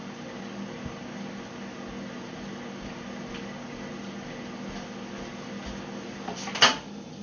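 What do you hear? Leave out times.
A kitchen appliance running with a steady hum.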